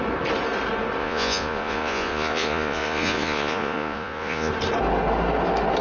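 Crinkling of a plastic noodle packet with small clicks and rustles as it is handled. About four and a half seconds in, a steadier, louder hum sets in from the induction cooktop and the pan of Maggi noodles cooking on it.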